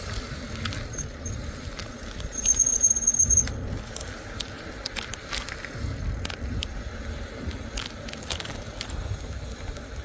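Electric bike rolling downhill, with wind rumbling on the microphone and scattered small rattles and clicks. About two seconds in, a high, steady brake squeal rings out for about a second.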